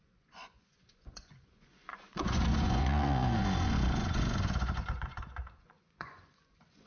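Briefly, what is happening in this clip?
Chicago Electric 2 hp two-stroke portable generator engine being pull-started again and again.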